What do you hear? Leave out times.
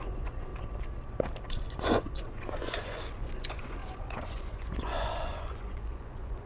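Close-miked mukbang eating of spicy instant noodles.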